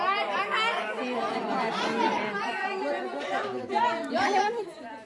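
Excited chatter: several people talking over one another at once, dying down about four and a half seconds in.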